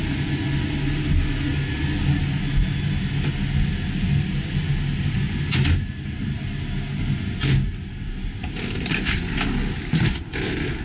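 Steady hum of a Mabru 7,000 BTU 12 V DC marine air conditioner running, with the unit open in its cabinet. About halfway through the hum drops away, and several sharp knocks follow, a second or two apart.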